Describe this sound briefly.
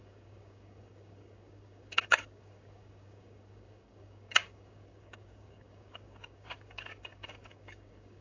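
Sharp clicks and taps from a small nail polish bottle and its cap being handled.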